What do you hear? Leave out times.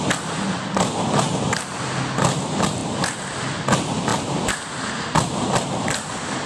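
Tinikling poles tapped on a wooden gym floor and clapped together in a steady, repeating rhythm of sharp knocks.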